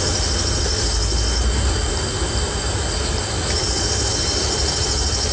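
Insects chirring steadily, a fast pulsing trill, over a low rumble, with one soft knock near the end.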